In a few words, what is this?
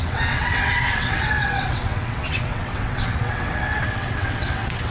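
chicken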